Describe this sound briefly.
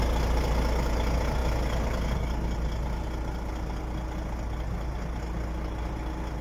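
DAF XF 105.410 truck's PACCAR MX 12.9-litre six-cylinder diesel idling steadily.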